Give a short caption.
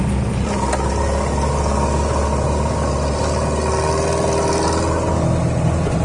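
An old off-road vehicle's engine and cabin, heard from inside while it drives on a rough dirt track: a steady engine drone with rattles from the body.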